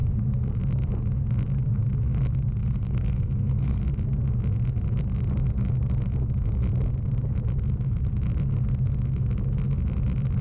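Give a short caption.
A motor vehicle's engine running at a steady speed, a continuous low drone mixed with wind and road rush.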